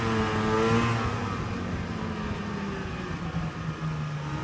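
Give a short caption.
Snowmobile engine running along a trail, its pitch climbing and dropping again and again with the throttle.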